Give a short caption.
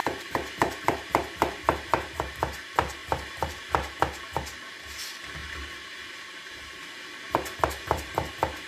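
Chef's knife slicing a cucumber into rounds on a plastic cutting board.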